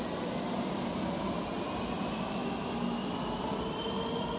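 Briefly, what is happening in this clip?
Madrid Metro electric train running.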